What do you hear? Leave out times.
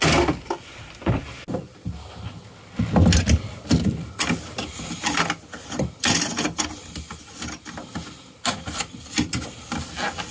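Handling noise: irregular clicks, knocks and rubbing with several sharper thuds, as a 30-amp marine shore power cord plug is pushed into a boat's shore power inlet and seated.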